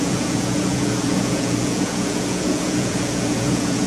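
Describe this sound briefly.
Steady machinery drone from a running marine inert gas generator plant: a low hum under a rushing hiss.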